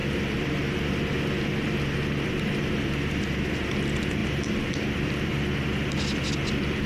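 A steady mechanical hum and hiss from a running machine, unchanging throughout, with a few faint, short, high clicks in the second half.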